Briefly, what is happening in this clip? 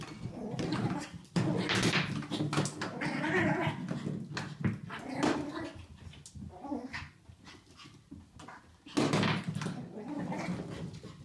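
Pug making dog noises in irregular bursts while wrestling and thrashing a toy on a hardwood floor, with several sharp knocks along the way.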